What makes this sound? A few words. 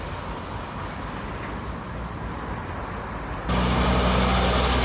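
road traffic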